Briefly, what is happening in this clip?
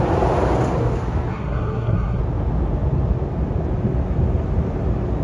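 Road traffic noise.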